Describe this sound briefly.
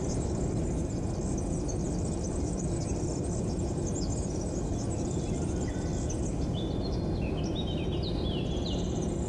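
Outdoor ambience.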